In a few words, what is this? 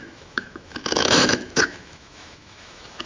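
wood carving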